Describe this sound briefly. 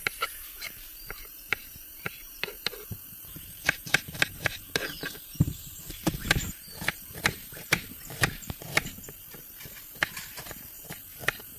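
Small kitchen knife chopping through tomato and onion onto a wooden cutting board.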